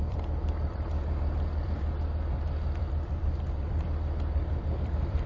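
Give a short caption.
Steady low rumble of a running vehicle engine, even in level throughout.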